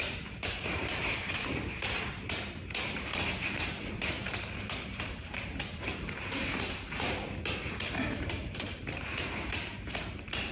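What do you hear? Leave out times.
Open palm patting a scrunched-up paper ball up into the air again and again.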